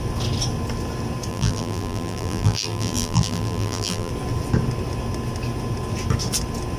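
Scattered thuds of a basketball bouncing, and sneakers scuffing on an outdoor concrete court: about half a dozen separate knocks over a few seconds, with a faint steady hum underneath.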